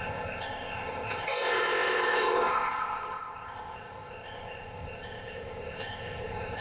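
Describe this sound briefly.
Diesel locomotive air horn on Norfolk Southern SD40-2 No. 3322 blowing the grade-crossing signal: two long blasts, one short.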